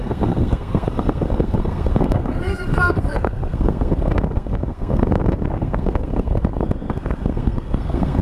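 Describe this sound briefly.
Wind buffeting the microphone and road noise from a moving vehicle, a loud, steady rush with constant flutter, and faint voices underneath.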